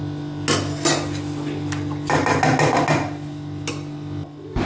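A steel strainer and spoon clinking and tapping against a stainless-steel mixer-grinder jar as strained soaked dal is tipped in: a couple of single clinks, then a quick run of taps a little past the two-second mark, and one more near the end.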